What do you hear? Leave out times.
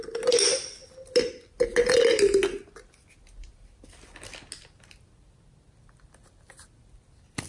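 Hard plastic containers and a small glass nail polish bottle being handled.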